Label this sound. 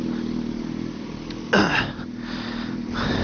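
motorcycle engine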